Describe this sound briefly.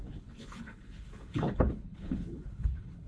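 Wind and water noise around a small wooden fishing boat at sea.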